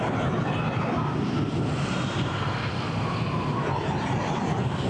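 Steady noise of dense rush-hour motorbike traffic, heard from a motorbike riding in the jam, with engines running all around and no single event standing out.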